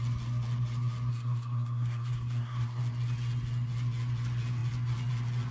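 Steady low hum of a running electric fan motor, with faint small clicks from a hand screwdriver turning screws.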